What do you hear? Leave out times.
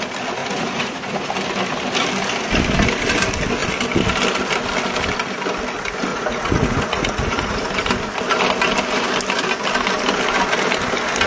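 Heavy thunderstorm rain pouring steadily and streaming off a roof edge.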